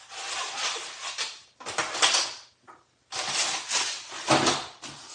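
Kitchen handling noises in several short spells of rustling and knocking, with a louder knock about four and a half seconds in.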